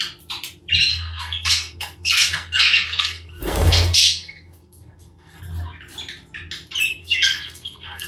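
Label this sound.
budgerigar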